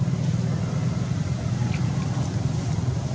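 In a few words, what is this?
rumble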